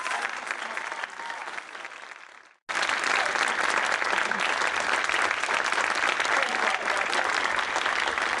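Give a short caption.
Audience applauding loudly in a hall, with a few voices calling out.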